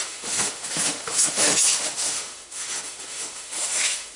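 Gloved hands kneading wet potting compost in a plastic tub: an uneven run of rustling, scraping strokes as the damp soil is worked into a sticky mix that holds together.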